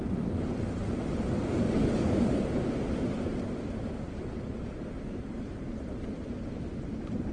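Small waves washing onto a beach, one swelling and breaking about one and a half seconds in, then easing back to a steady wash.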